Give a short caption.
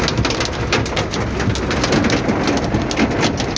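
Hail and heavy rain pelting a car's roof and windshield, heard from inside the car as a loud, dense, unbroken patter of sharp hits.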